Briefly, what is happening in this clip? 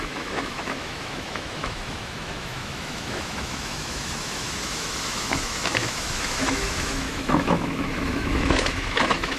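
Wind rushing over the camera microphone and the tyres and frame of a downhill mountain bike rumbling over a dirt trail.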